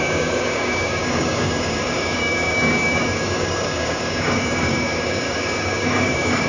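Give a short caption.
Freedom Machine Tool Patriot CNC router running, its spindle giving a steady high whine over the rush of its dust collection.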